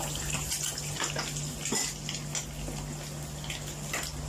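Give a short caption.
Fish frying in hot oil in a skillet: a steady sizzle broken by irregular crackles and pops of spattering oil.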